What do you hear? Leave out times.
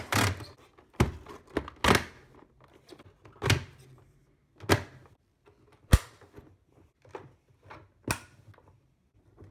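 Cardboard packaging being handled and pulled away, with dense rustling and scraping.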